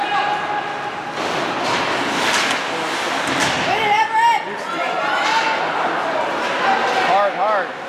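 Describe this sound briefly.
Ice hockey game in an indoor rink: spectators calling out and shouting throughout, with sharp knocks and thuds of pucks, sticks and players against the boards.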